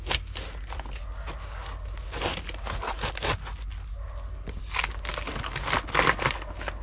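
Large knife sawing through a whole jackfruit's thick knobbly rind and fibrous flesh: irregular crunching, tearing strokes, busier in the last few seconds as the cut goes through.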